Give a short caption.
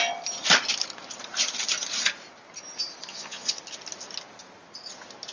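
Keys jangling and a metal wall mailbox being opened.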